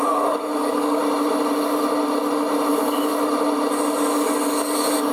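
RC scale model of a Liebherr 956 excavator running, giving a steady, even motor hum while its demolition grab rotates and opens. A high hiss joins about three and a half seconds in and stops just before the end.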